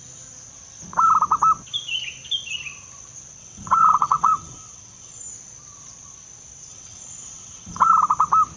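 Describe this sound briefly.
Zebra dove (perkutut) cooing.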